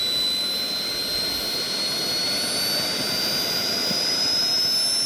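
Small turbojet (microturbine) running with a piercing whine that climbs slowly and steadily in pitch as the turbine spools up, over a steady rush of air and exhaust.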